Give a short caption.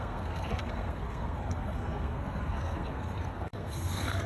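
Shallow stream water running steadily, with a few small splashes and clicks as a trout is handled in a landing net at the surface.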